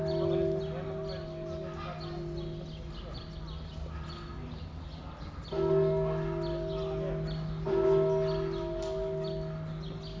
zionskirche, glocken
Zionskichplatz, Kirchenglocken, Sonntag Abend, 13.07.2008, 18:00
Reflexionen des Läutwerks an den gegenüberliegenden Häuserwänden.
13 July 2008, 18:00